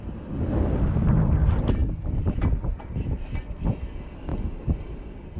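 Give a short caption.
Riding noise from bicycles on a city street.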